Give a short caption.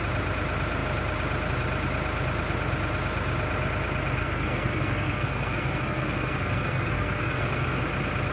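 Silage baler running steadily under power, a continuous engine-and-drive drone with a steady high whine, as it packs a bale of chopped maize and wraps it in film.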